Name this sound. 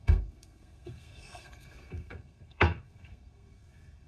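cabinet door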